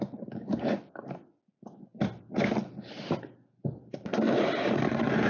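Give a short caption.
Cardboard shipping box being opened by hand: a run of short scratches, taps and knocks on the cardboard.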